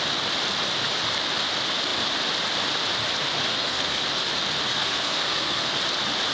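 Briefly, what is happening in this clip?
Fast river riffle rushing over rocks: a steady, even hiss of white water.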